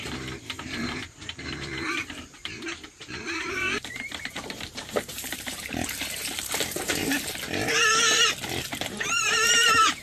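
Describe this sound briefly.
Domestic pigs grunting and squealing.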